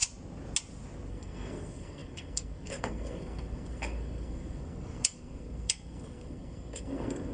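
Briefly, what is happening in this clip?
Long-handled ratchet wrench working a cylinder head bolt on a truck diesel engine: sharp metallic clicks at irregular intervals, four of them loud, with fainter ticks in between.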